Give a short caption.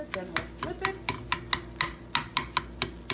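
A spoon tapping and scraping against a nonstick frying pan while scrambled eggs are stirred, over a faint sizzle.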